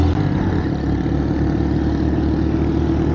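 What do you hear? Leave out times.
125 cc single-cylinder motorcycle engine running under way.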